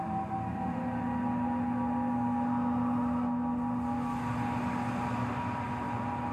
Govalle, Austin, TX, USA - Container Room Recording - Samplers Running Amok
Room recording in a container studio with natural reverb and faint cicadas. Made with a Marantz PMD661 & a pair of DPA 4060s.
20 July, 19:45